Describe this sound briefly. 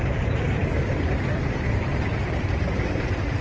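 Steady background ambience: a low rumble under an even hiss, with no distinct events.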